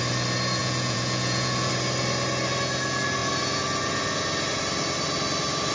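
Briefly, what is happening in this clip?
Nissan 370Z Nismo's twin-turbocharged 3.7-litre V6 running on a chassis dyno.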